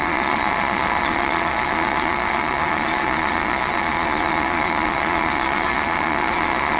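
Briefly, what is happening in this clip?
Truck-mounted crane's engine running steadily while it hoists a load on chains, a continuous even drone.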